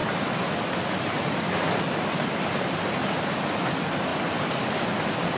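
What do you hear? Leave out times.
Steady rain, an even unbroken hiss with no thunder.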